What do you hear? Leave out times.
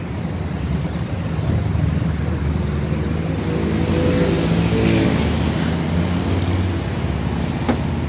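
Road traffic: motor vehicle engines running.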